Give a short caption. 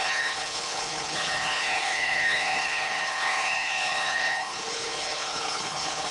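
Porter Spindle Carver running with a steady whine.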